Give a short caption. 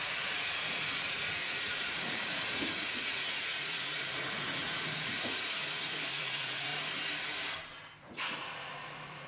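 Steady loud hiss of steam escaping from Caledonian Railway No.419, a 0-4-4 tank engine standing at the platform.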